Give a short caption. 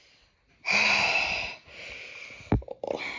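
A person's breathy huffs and wheezes close to the microphone.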